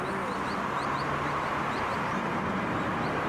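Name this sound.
jet aircraft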